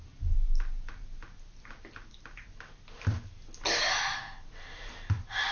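Wet squishing and rubbing as a lump of jelly is smeared over the face by hand, with a dull thump about half a second in and two short rushing noises in the second half.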